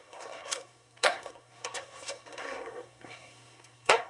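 Flat-head screwdriver scraping and prying at the plastic cover over a water heater's anode-rod port, with scratching and several sharp clicks as the cover works loose; the loudest click comes a little over a second in.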